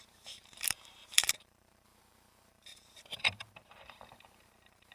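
Sharp clicks, rattles and scrapes close to the RC truck's onboard camera microphone: two loud ones about a second in, then a busier cluster a little after three seconds, with no engine running.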